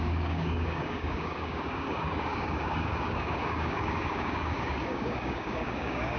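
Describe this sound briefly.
Road traffic noise.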